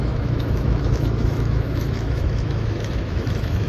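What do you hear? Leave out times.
Motorbike riding along a mountain road: steady engine and road noise with a low rumble.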